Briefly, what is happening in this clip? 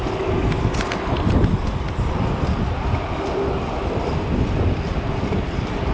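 Steady wind buffeting the microphone and road rumble from a road bicycle riding along at speed in a group of cyclists.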